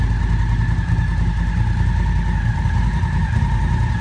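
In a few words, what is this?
motorcycle engine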